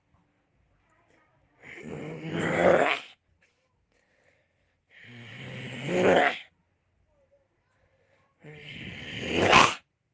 Witch Attack
Scary, Attack, Witch